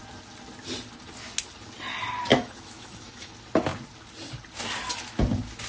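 Kitchen clatter: a few sharp knocks and clicks spaced out over a low hiss, the loudest about two and a half seconds in.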